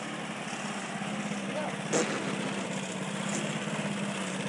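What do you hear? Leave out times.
Craftsman walk-behind gasoline lawn mower engine running steadily as it is pushed across grass.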